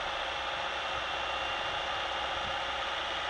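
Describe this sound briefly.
Steady cabin noise of a Citroën Nemo 1.3 Multijet diesel van cruising in fifth gear at about 84 km/h on a wet road: an even hiss of tyres and road, with the engine running underneath.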